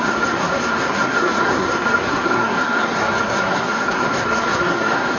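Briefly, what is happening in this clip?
Threaded valve-assembly end cap of a Kalibrgun Cricket PCP air tube being unscrewed by hand.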